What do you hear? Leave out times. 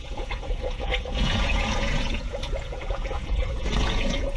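Seawater sloshing and bubbling around an action camera held just under the surface.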